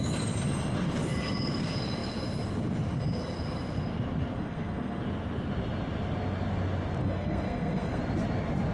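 EWS Class 66 diesel-electric locomotive (two-stroke V12 engine) approaching at the head of a loaded freight train. High squealing from the wheels over the pointwork is heard for the first few seconds, then a steady rumble of the engine and wagons, with wheels clicking over rail joints near the end.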